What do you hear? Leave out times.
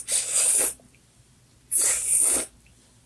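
Close mouth sounds of eating soft, juicy dragon fruit flesh by hand.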